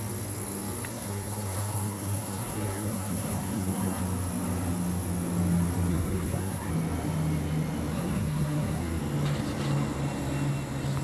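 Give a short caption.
Encon High Breeze ceiling fan running.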